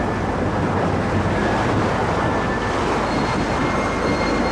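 Ocean surf breaking and washing up a sandy beach, a steady rumbling roar.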